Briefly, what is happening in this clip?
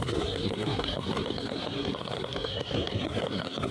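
Aerial fireworks display: a dense, unbroken barrage of shell bursts, bangs and crackling. Over it runs a continuous high whistling that falls in pitch again and again.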